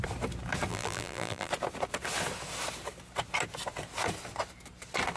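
Plastic clicks, knocks and rubbing from a Jeep Compass's upper steering column cover being lifted and worked loose from its clips, with a few sharper clicks in the second half.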